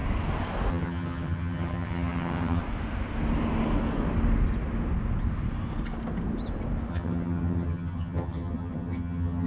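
Steady wind and rolling road noise from a bicycle ride on pavement, a rushing hiss over a low rumble. A steady low hum joins about three and a half seconds in and grows stronger near the end.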